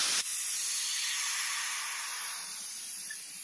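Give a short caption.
CNC plasma cutter's torch cutting steel plate: a loud, steady hiss of the plasma arc and its air jet.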